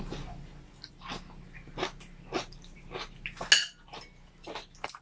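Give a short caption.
Napa cabbage kimchi being stirred in a large bowl: soft, irregular wet crunching and clicking of the sauced cabbage and the spoon against the bowl.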